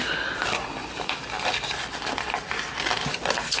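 Sheets of planner stickers rustling and crinkling as they are handled and shuffled, with a few sharp paper crackles and ticks scattered through.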